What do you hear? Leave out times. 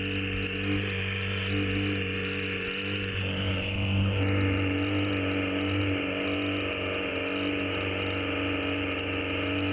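Honda CRF250R dirt bike's single-cylinder four-stroke engine running under way, heard close up from on the bike.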